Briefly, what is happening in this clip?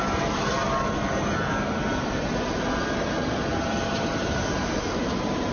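Five-axis CNC milling machine cutting a metal block.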